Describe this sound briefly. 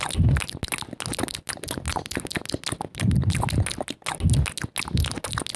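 Hawk-moth caterpillar chewing oleander leaves and petals, heard close up as a dense, irregular run of tiny crunching clicks.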